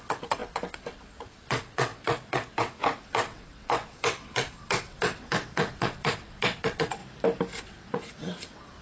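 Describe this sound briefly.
A wooden mallet strikes a carving chisel, driving it into the wood in a steady run of knocks.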